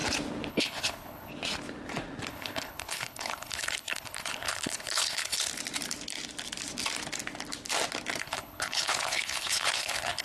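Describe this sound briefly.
Cards being flicked over one at a time, a few soft clicks.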